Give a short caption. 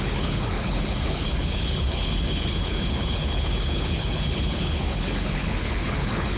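Steady in-flight cockpit noise of an Airbus A320 on approach: a constant rush of airflow and engine rumble, strongest in the low end.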